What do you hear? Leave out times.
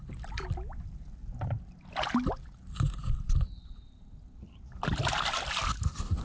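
Water splashing and sloshing as a smallmouth bass is held by the lip in the water and released: short splashes with small gurgles.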